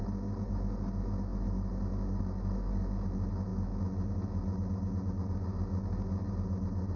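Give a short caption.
DJI Phantom quadcopter's motors and propellers, a loud, steady buzz heard from the onboard camera. The pitch shifts slightly now and then as the motor speeds change in flight.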